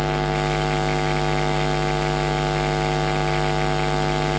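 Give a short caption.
Steady electrical mains hum, a buzz with a stack of evenly spaced overtones that holds unchanged throughout.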